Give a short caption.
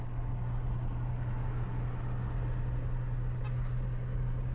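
Motor vehicle engine running steadily on the move.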